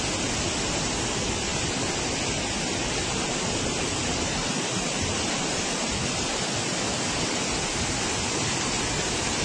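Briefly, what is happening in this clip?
Floodwater rushing through the Roseires Dam's open spillway gates, a steady, unbroken roar of falling water and spray. Six gates are open to pass the high inflow of muddy floodwater.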